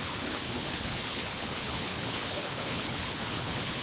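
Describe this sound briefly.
Steady rain falling, an even unbroken hiss.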